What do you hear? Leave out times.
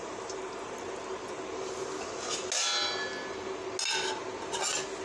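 Stainless steel plate and dishes knocking together.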